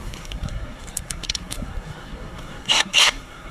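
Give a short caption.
Metal clinks of a drill bit and tools being handled.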